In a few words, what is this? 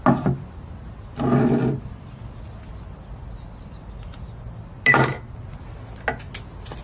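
torch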